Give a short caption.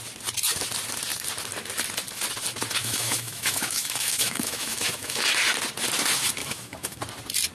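Utility knife slitting the packing tape and plastic wrap on a small parcel, with tape tearing, wrapping crinkling and scattered clicks and scrapes as the package is handled.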